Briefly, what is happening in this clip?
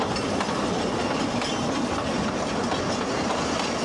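Ffestiniog Railway narrow-gauge passenger carriages rolling close past, their wheels clattering over the rail joints with many sharp clicks.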